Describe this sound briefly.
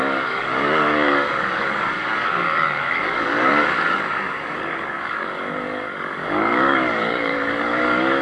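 2014 Honda CRF 250's four-stroke single-cylinder engine racing, revving up and backing off in repeated surges of rising and falling pitch as the bike accelerates out of corners, heard close up from the rider's onboard camera.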